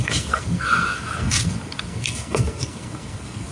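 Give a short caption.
Close-miked eating sounds: wet chewing of a soft red bean bun with small clicks.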